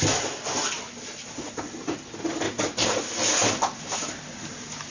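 Handling noise: brief paper rustles and light clicks and knocks as the paper instruction manual is handled on the table top, busiest a little past the middle.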